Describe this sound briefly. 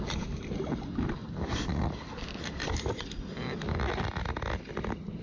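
Shallow water sloshing and lapping around a wading angler, with irregular clicks and knocks from handling the rod and reel while playing a hooked fish.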